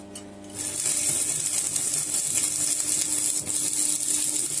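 Stick welding with an Aeron BX1-160 AC arc welder: about a second in, the electrode strikes an arc, which then crackles and sizzles steadily.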